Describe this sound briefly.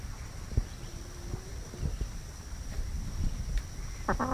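Barred hen clucking softly as she forages, in short runs of low notes.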